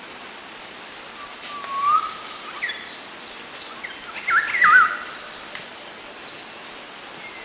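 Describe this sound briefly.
Wild birds calling now and then over a steady outdoor hiss.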